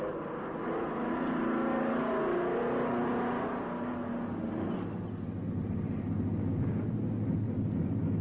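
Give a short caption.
Diesel engine of a cab-over tractor-trailer running.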